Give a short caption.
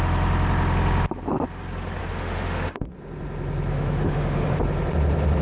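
Mercedes-Benz MB Trac 800 tractor's diesel engine idling steadily, heard first from inside the cab.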